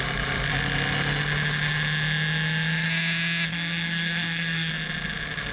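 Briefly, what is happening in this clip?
Motorcycle engine running steadily at road speed, with wind rushing over the microphone.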